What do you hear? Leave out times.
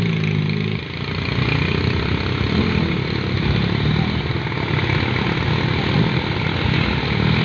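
Honda XRM 125 motorcycle's single-cylinder engine running in slow traffic, its pitch rising and falling as the rider speeds up and eases off, over the steady noise of the road and surrounding vehicles.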